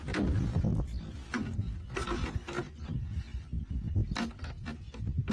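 Scissors snipping into a thin clear plastic bottle, the plastic crackling and clicking irregularly as it is pressed and cut, with one louder snap about three-quarters of the way through.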